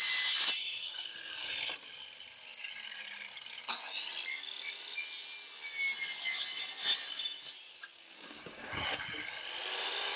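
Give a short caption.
Handheld power tool cutting lengthwise through PVC pipe, its motor whine wavering up and down as the blade bites, in several long passes with short breaks.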